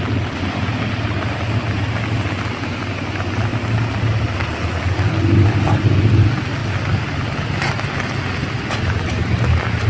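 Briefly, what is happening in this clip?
Steady rushing of a waterfall in the rain.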